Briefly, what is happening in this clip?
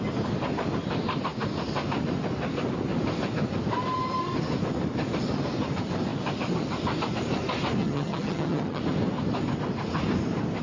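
Steam-hauled passenger train running along the line, heard from a carriage window: the coaches' wheels clicking over rail joints under a steady rumble.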